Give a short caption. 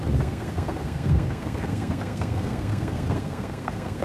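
Steady rain falling on a tin roof.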